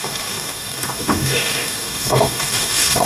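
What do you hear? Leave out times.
Bench vise being cranked tight to force a rubber silentbloc bushing into a cast suspension arm, with a socket as a spacer.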